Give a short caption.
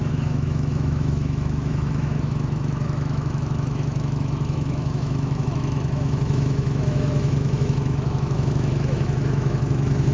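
An engine running steadily: a low hum with a fast, even pulse.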